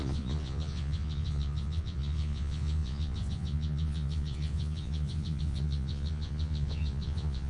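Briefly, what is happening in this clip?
Insects chirping in a fast, even pulse, over a steady low rumble.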